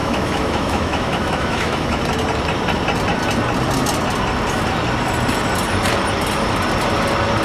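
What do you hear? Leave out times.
City traffic with buses.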